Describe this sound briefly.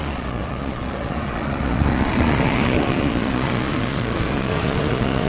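A car driving slowly along a narrow street toward the listener.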